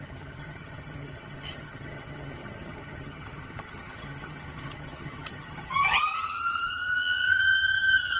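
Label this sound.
police siren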